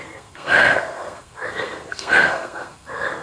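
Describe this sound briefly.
A woman breathing hard from the exertion of exercise.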